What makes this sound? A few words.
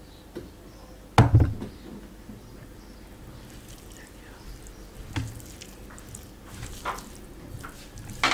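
food mixing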